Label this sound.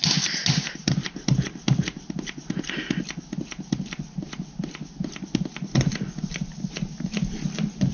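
priming pump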